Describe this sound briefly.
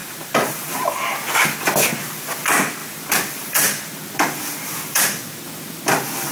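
Plastic squeegee working wet window film on a glass panel, pressing out the water and bubbles between film and glass.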